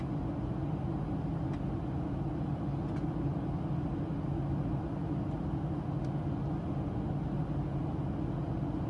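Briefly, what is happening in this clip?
Steady cabin drone of a Boeing 737-700 in flight, heard from a window seat over the wing: the CFM56-7B turbofan engines and rushing airflow, an even low hum that does not change.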